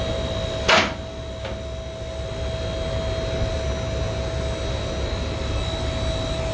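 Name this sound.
car lift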